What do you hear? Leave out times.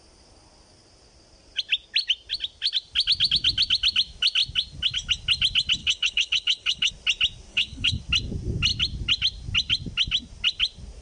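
Stripe-throated bulbul calling.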